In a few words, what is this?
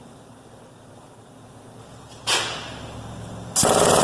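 hydraulic press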